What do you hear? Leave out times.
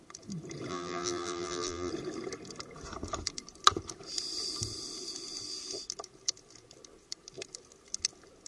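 Scuba regulator breathing underwater.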